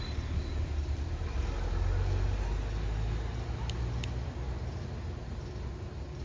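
Renault Triber's engine idling, a steady low rumble, with two faint high clicks about three and a half seconds in.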